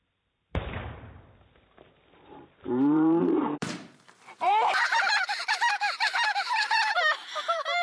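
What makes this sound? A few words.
pumpkin smash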